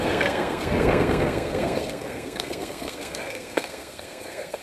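Mountain bike riding a dirt forest trail: tyres rolling over the dirt with wind rushing past the camera, loudest in the first two seconds and easing off after. Scattered sharp clicks and rattles from the bike over the bumps, one stronger knock nearly four seconds in.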